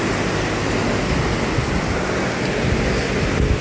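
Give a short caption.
Steady background hiss and hum with faint, indistinct voices.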